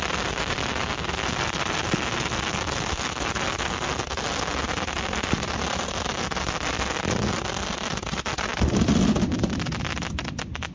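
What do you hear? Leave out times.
Handheld multi-tube 'Gatling gun' Roman candles firing together, a dense, continuous crackle of rapid shots.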